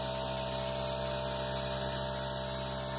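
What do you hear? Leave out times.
Red-and-black canister blower (a shop-vac-style unit used as an air blower) running steadily, pushing air through the pool's plumbing line to drive the antifreeze through during winterizing.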